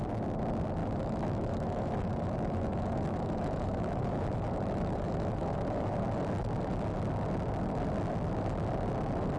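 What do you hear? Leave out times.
Mercedes-Benz C63 AMG's V8 pulling hard under sustained acceleration at high speed, its note rising slowly in pitch over heavy road and wind noise, heard from inside the car.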